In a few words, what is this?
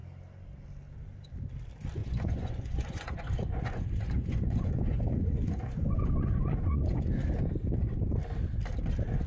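wind noise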